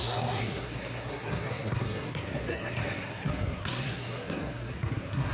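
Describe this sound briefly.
Indistinct chatter of players and spectators echoing in a large gym hall.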